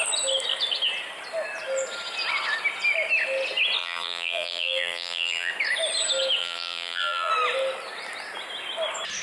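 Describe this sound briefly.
Spring swamp ambience: several songbirds singing and calling over one another.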